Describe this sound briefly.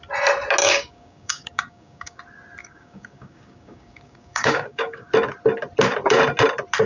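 Small plastic clicks and rattles of a toy engine being handled and unscrewed with a small screwdriver.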